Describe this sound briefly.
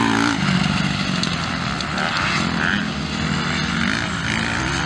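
Several motocross bikes running at race pace, their engines revving up and down as they accelerate and back off.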